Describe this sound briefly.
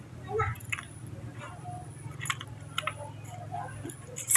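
Baby macaque faintly smacking and sucking on a segment of orange held to its mouth: a scatter of short, sharp wet clicks over a low steady hum.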